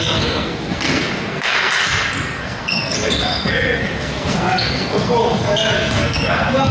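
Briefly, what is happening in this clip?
Basketball being dribbled on a hardwood gym floor, with sneakers squeaking in short high chirps and players calling out during play.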